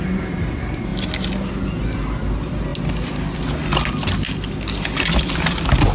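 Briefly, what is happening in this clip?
Handling of packaged snacks and drink cartons: scattered light taps and clicks as the cartons are handled and set down.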